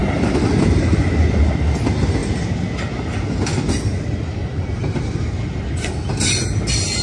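Cars of a Canadian National intermodal freight train rolling past: a steady rumble of wheels on rail, with a few sharp knocks and clacks and a faint high wheel squeal. The rumble begins to fade near the end.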